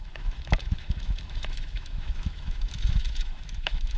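Mountain bike riding fast down a dirt trail, heard on the rider's action camera: a steady low rumble of tyres on dirt and wind on the microphone, with sharp clacks from the bike going over bumps, the loudest under a second in and again near the end.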